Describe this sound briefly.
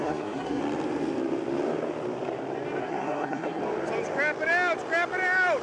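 Speedway bikes' 500cc single-cylinder methanol engines racing around the dirt oval. The pitch rises and falls as the bikes swell past and fade away through the turns.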